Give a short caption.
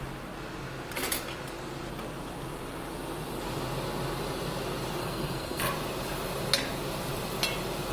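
Diced onion sizzling in oil in a cast-iron skillet.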